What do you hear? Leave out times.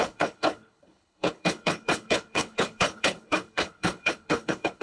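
Hammer blows on the steel front axle of a Simplicity 4040 garden tractor, knocking the wheel spindle loose: a short run of about six blows.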